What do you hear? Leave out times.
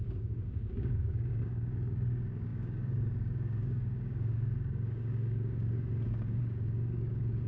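Small motorcycle engine running steadily as it is ridden at low speed on a dirt road, its note dipping briefly a few times.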